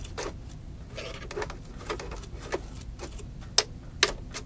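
Irregular light clicks and taps of hands and a cleaning tool working on the open sewing machine's internal parts, with two sharper clicks about four seconds in.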